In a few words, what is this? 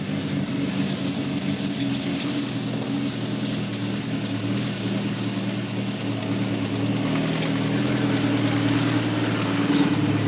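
engine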